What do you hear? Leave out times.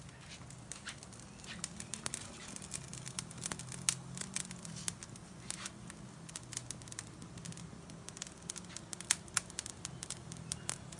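Wood fire crackling in a brick firebox.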